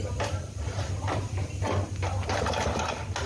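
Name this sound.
chainsaw handling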